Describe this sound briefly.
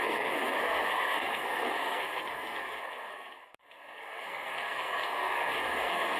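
Heavy rain falling steadily on a roof, a dense even patter.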